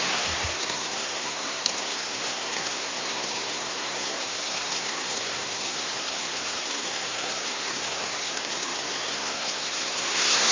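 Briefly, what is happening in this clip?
A faint outdoor background with a few faint high chirps.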